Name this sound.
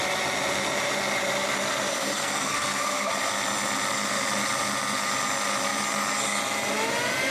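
electric drill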